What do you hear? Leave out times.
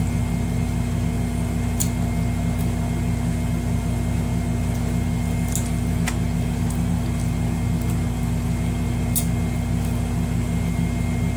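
A steady low mechanical hum, with a few scattered short clicks and smacks of someone eating by hand.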